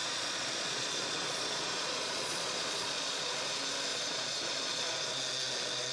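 Personal blender running steadily, its cup held pressed down on the motor base, blending frozen berries and liquid into a thick smoothie.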